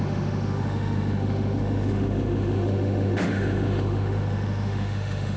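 A car engine idling close by: a steady low hum that does not change. One sharp click sounds about three and a half seconds in.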